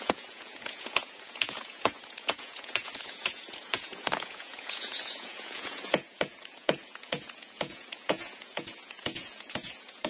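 A machete chopping into a wooden pole: sharp blows about two a second, with a short pause about four and a half seconds in.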